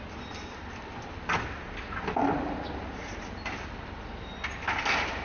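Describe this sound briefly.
Knocks and rattles of a glass-paneled aluminum window sash being lifted and handled.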